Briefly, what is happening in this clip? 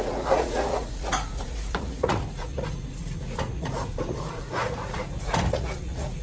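Wooden spoon stirring and scraping flour and oil around a frying pan.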